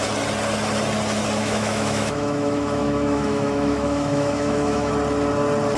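John Deere 5400 self-propelled forage harvester running under load while chopping maize, together with the tractor pulling the trailer alongside: a loud, steady drone of engines and chopping with a constant hum, whose pitch changes about two seconds in.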